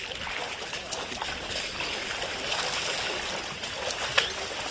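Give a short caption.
Elephants wading and drinking in a shallow waterhole: irregular splashes and sloshing water.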